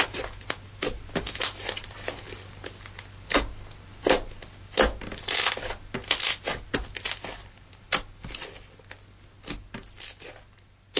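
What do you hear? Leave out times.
Thick slime with eyeshadow mixed in, squeezed and poked by hand, giving irregular sharp crackles and pops.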